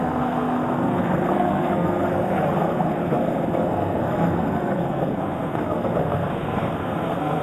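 Brentwood BWS 400-1250 single-shaft shredder running, a steady, loud mechanical noise.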